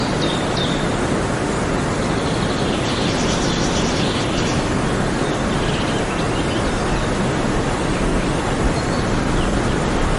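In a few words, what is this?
birds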